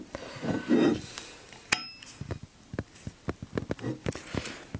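Small metallic clinks and taps as a steel bearing race is worked by hand into the bore of a bronze propeller blade. One sharp ringing clink comes about two seconds in, then a run of lighter ticks.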